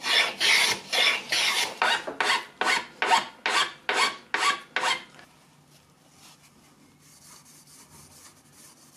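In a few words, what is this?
hand plane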